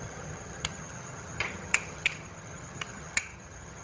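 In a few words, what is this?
clicks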